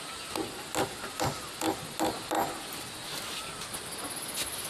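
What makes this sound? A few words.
hammer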